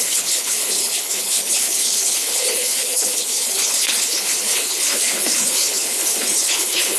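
Steady hiss with a few light clicks and a single sharper click about four seconds in.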